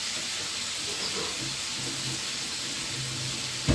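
A pan of stir-fried bitter melon and vegetables sizzling with a steady hiss. A short knock comes near the end.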